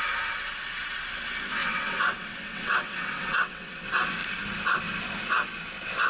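Model steam locomotive, a Yosemite Valley 1922 Baldwin 2-6-0, chuffing as it runs slowly: after a couple of seconds of steady hiss, regular chuffs come about three every two seconds, over a faint low running hum.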